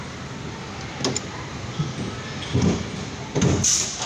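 Roller coaster car starting off: a few mechanical clunks and knocks, then a short sharp hiss of air about four seconds in.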